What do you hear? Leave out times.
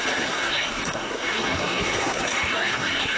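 Small waves lapping at a lakeshore, making a steady watery hiss, with a few faint high ticks scattered through it.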